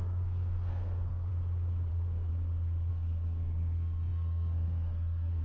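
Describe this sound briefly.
Hyundai Veloster Turbo's turbocharged four-cylinder, with a catless downpipe and straight-piped exhaust, running steadily at cruise, heard from inside the cabin. A handful of short sharp cracks cut through.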